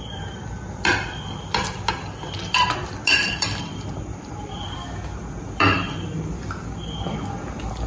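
A metal spoon knocking and scraping against a plate and the rim of a cooking pan while scraping curry masala into it: a string of sharp clinks, the loudest about three seconds in.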